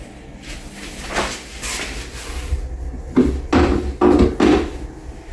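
Hard plastic toilet seat being lifted on a film-covered seat unit: a soft rustle of handling, then four sharp plastic knocks in about a second and a half as the seat is raised and clacks against the unit behind it.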